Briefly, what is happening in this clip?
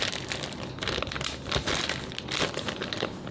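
Table knife scraping peanut butter and jam onto bread slices, with a few sharp clicks of the knife and jar against a ceramic plate.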